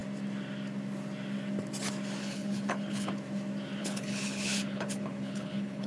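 Diesel engines of an asphalt paver and tipper lorry running steadily at idle, heard muffled through a closed window as a low hum. A few sharp clicks come around two and three seconds in, and a brief hiss about four seconds in.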